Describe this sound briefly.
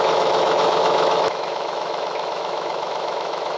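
Tractor engine running steadily.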